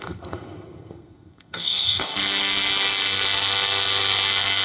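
AC TIG welding arc on 3 mm aluminium sheet. After quiet, the arc strikes with a sudden burst of hiss and settles into a loud, steady buzz.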